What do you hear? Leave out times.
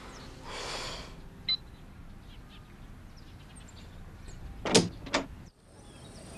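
A wooden door being moved.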